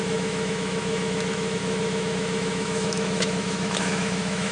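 Turbocharged 2000 Honda Civic EX engine idling with a steady hum; the owner says it is running pig rich despite the fuel map being pulled to negative 100%. A few light clicks come about three to four seconds in.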